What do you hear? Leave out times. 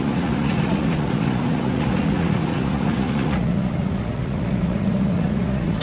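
Steady low mechanical drone of factory machinery.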